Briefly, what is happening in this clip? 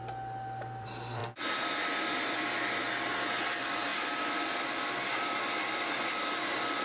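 Small 7-inch by 7-inch CNC mill drilling through-holes in copper-clad circuit board: a steady spindle whine and motor hum.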